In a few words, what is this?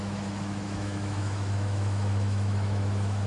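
machinery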